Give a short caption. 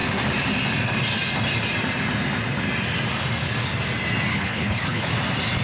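Freight train of loaded container flatcars rolling past at speed: a steady rumble and rattle of wheels over the rails.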